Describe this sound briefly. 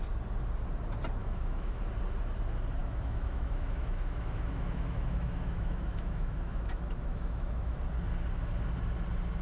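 Cab noise of an Isuzu NLR light truck under way: its diesel engine running steadily with road and tyre rumble.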